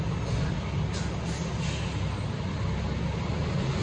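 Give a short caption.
Fire engine's diesel engine running steadily with a deep rumble in the station bay.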